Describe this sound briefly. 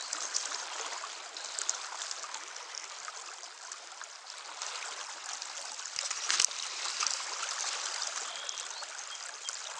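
River current rushing steadily around a wading angler, with small scattered splashes.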